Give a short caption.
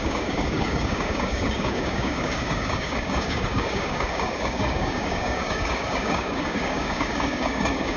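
A passenger train's coaches running past a station platform at speed: a steady, loud rumble and clatter of wheels on the rails.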